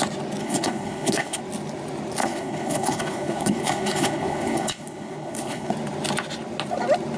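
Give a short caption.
Kitchen knife slicing a green bell pepper into thin julienne strips.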